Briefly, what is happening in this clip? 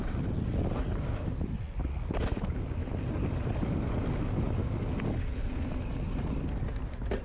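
Mountain bike riding fast down a forest dirt trail, heard from an action camera on the bike: wind buffeting the microphone over the rumble of knobby tyres on dirt and leaves.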